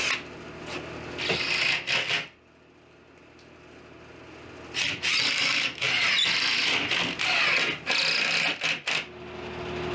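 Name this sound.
cordless drill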